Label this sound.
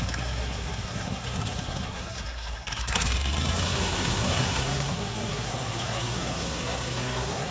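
airboat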